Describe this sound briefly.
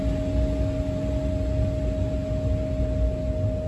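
Cabin noise of a regional jet taxiing: steady jet engine hum and low rumble with a constant mid-pitched whine.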